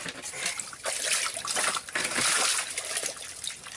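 Water splashing and dribbling in an ice-fishing hole as a northern pike is pulled up through it by hand, loudest about two seconds in.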